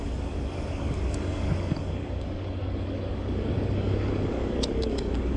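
A motor vehicle's engine running nearby: a steady low drone that grows slowly louder, with a few faint clicks about four and a half seconds in.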